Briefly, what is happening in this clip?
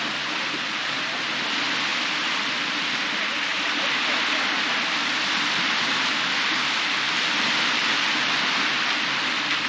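Small waves breaking and washing up a flat sandy shore, a steady, even hiss of surf.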